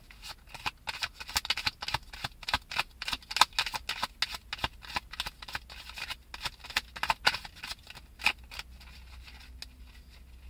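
A deck of cards being shuffled by hand: a quick, uneven run of soft card flicks and clicks that thins out near the end.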